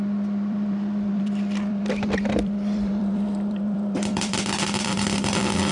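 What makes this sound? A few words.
welder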